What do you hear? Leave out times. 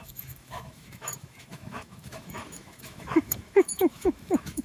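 Dog plunging through deep snow.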